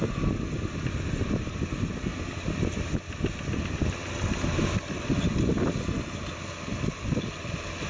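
John Deere 7530 tractor's six-cylinder diesel engine pulling under load, with the rumble of a mounted cultivator and seed drill combination working the soil. The sound runs steadily, with an uneven low rumble.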